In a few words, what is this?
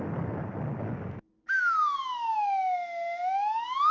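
whistle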